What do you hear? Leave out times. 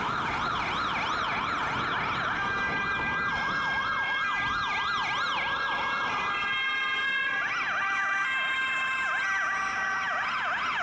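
Swedish emergency-vehicle sirens sounding together.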